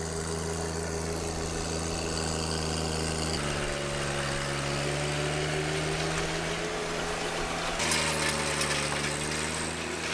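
John Deere 1025R sub-compact tractor's three-cylinder diesel engine running steadily under load while driving a King Kutter rotary tiller, with a slight shift in pitch about three and a half seconds in.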